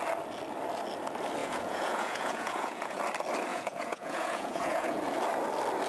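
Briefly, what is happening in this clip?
Skateboard wheels rolling steadily over rough concrete, a continuous rolling rumble, with a few short sharp clacks of the board now and then.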